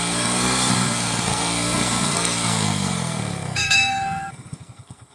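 Hero Glamour motorcycle's single-cylinder engine revved and held high for about three seconds, then let fall back to a slow, even idle, its exhaust blowing into a large balloon tied over the silencer. As the revs drop, a bright ringing chime, the loudest sound, cuts in for under a second.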